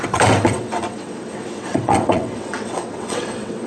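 Heavy metal straightedges, cut from a machine vise, knocking against each other and on a wooden block as one is lifted off the other after an inked flatness check: a clunk about half a second in and a quick double clunk about two seconds in.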